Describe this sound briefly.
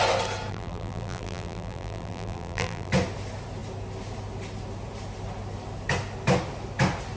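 Pizza dough being balled by hand: several sharp slaps and thuds over a steady low hum of kitchen machinery.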